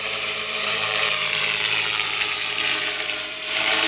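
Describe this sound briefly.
Electric T-Rex 450 clone RC helicopter in flight: a steady motor and rotor whine that bends up and down in pitch as it manoeuvres.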